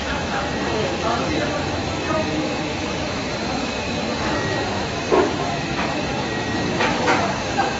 Porto, Mercado do Bolhão - short soundwalk around the stalls
a couple of man talking over coffee and sounds of crates being thrown n a near by corridor, old refrigerating unit churning out on the wall, vendors talking to each other and to customers, at the end walking by a small bistro/cafe, filled with locals, talking about something feverishly.
Porto, Portugal, September 2013